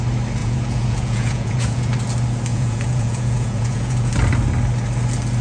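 Bread slices toasting in a ceramic frying pan, sizzling faintly, with light taps as a slice is lifted, flipped and set back down, over a steady low hum.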